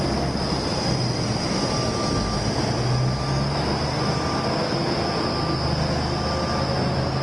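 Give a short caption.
Diesel work locomotive's engine running while it tows retired subway cars.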